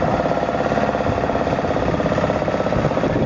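A small engine running steadily, with a fast, even firing rhythm.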